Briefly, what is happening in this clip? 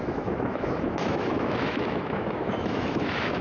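New Year's fireworks going off: a dense, continuous barrage of overlapping bangs, with a few sharper bangs standing out.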